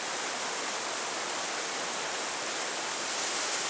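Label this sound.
rapids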